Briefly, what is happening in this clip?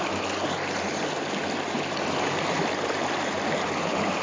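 Fast river current rushing and splashing steadily where it breaks around the legs of a wading angler, close to the microphone.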